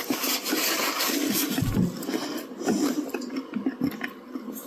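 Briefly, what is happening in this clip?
A person chewing a bite of a soft pizza snack of crescent-roll dough, sauce, mozzarella and pepperoni: faint, irregular chewing with many small mouth clicks.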